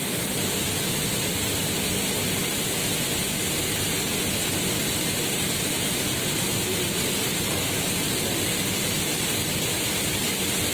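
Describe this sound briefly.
Steady, even rushing noise, unchanging throughout, as a turntable stretch-film wrapping machine runs, rotating a water tank while film winds onto it.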